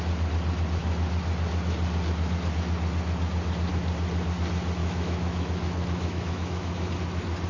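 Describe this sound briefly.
Case IH sugarcane harvester and the tractor hauling the cane wagon beside it, their diesel engines running steadily under load with a deep hum and a steady rush of noise as the harvester chops cane and blows it out of its elevator.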